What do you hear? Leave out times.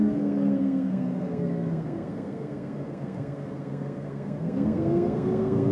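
Iveco Crossway LE bus with a Cursor 9 six-cylinder diesel and Voith automatic gearbox, heard from inside the bus.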